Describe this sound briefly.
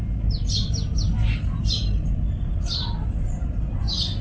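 Small birds chirping in quick runs of short, high notes throughout.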